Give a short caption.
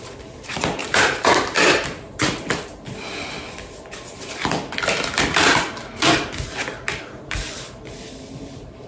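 A deck of tarot cards being shuffled by hand.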